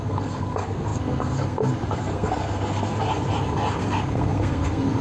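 Marker pen writing on a whiteboard: faint scratching strokes with a few small taps of the tip, the clearest a little under two seconds in.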